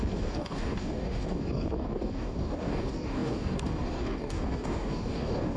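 Wind rushing over an action camera's microphone as a mountain bike descends dry dirt singletrack, with the tyres rolling on the dirt. A few faint clicks and rattles from the bike come through.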